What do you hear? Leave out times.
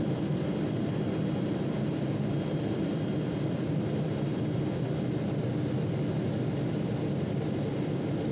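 Jet airliner's turbofan engine and rushing airflow heard inside the cabin at a window seat beside the engine: a loud, steady roar that stays the same throughout, with a faint high whine above it, on descent.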